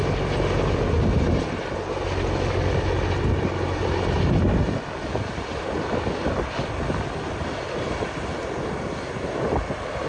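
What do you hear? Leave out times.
Heavy-lift CH-53-type military helicopter flying past.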